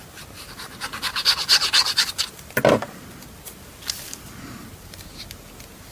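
Quick back-and-forth scratchy strokes on paper, about eight to ten a second, as paper is worked flat for a decoupage-style layer. The strokes are followed by one sharp thump, the loudest sound, then a small click.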